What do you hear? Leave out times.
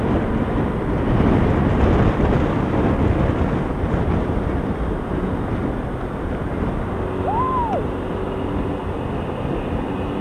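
Motorcycle riding steadily at road speed: a constant engine hum under wind and road noise.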